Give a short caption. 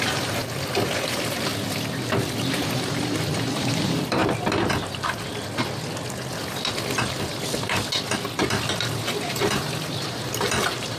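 Yogurt-and-masala gravy simmering and sizzling in a nonstick pan as fish pieces are laid into it, a steady bubbling hiss.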